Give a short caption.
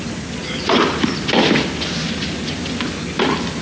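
Tennis ball struck by rackets in a rally: five sharp hits.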